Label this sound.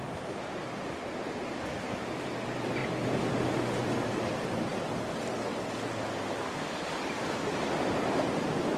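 wind and surf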